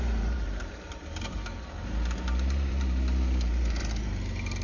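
Off-road 4x4 engine revving. It rises and holds, dips about a second in, then holds high again before easing near the end, with scattered sharp clicks and knocks over it.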